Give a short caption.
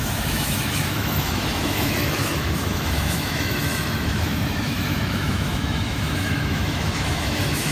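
Florida East Coast Railway intermodal freight train of double-stack container cars and trailer flatcars rolling past: a steady rumble of steel wheels on rail, with wheel clacks now and then.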